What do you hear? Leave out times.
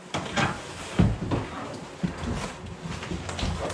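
Cardboard packaging scraping, rustling and bumping as a Mercedes C-class convertible door panel is lifted out of its large shipping box.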